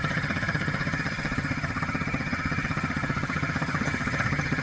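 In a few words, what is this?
motorcycle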